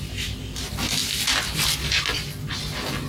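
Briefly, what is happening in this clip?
Marker writing on a whiteboard: a run of short scratchy strokes, one after another.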